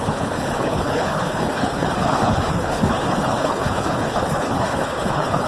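Atlantic Ocean surf breaking and washing up the beach: a steady rushing noise.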